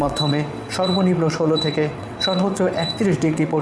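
Galanz split air conditioner's indoor unit giving short, high beeps, about six in four seconds, each one acknowledging a press of the remote's temperature button as the set temperature steps up.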